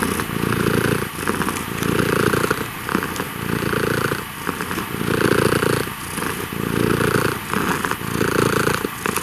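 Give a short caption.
Domestic cat purring contentedly while being stroked and scratched under the chin.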